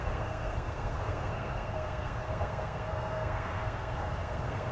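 Boeing 767-300's twin jet engines at takeoff thrust as the airliner begins its takeoff roll: a loud, steady roar with a steady whine held through it.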